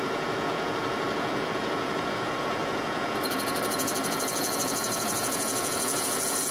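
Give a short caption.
Metal lathe running with a steady whine while a parting tool cuts into a spinning aluminium tube.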